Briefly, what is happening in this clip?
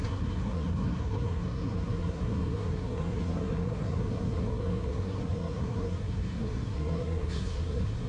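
Car driving steadily: a continuous low rumble of engine and road noise, with a faint engine tone that drifts slowly in pitch.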